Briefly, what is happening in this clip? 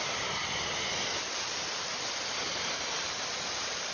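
Steam locomotive 60103 Flying Scotsman, an LNER A3 Pacific, venting steam.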